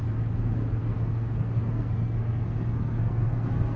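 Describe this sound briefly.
Proton Inspira's 4B10 MIVEC inline-four with a Supercircuit aftermarket exhaust, driven on a manual gearbox: it runs at steady, low revs.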